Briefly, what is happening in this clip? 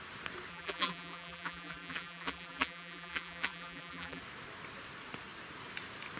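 Wood campfire crackling: sharp, irregular pops over a steady hiss, with a kettle hanging over the flames coming to the boil.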